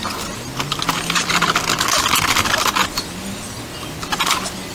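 Light clicks and rattles as a motorcycle's fuel tank is handled and seated back on the frame, with one sharper click about four and a half seconds in.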